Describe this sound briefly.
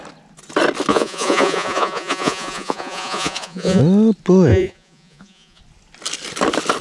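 Close rustling and crinkling handling noise from fishing tackle, plastic and packaging being worked by hand, in irregular bursts.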